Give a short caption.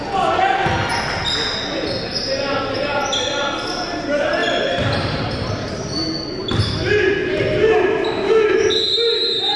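A basketball being dribbled on a hardwood gym floor during play, with short high squeaks and players' voices, all echoing in a large gym.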